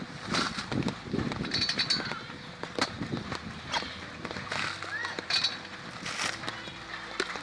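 A dry coconut being husked with a husking tool: repeated sharp cracks and knocks, with the fibrous husk scraping and tearing in between.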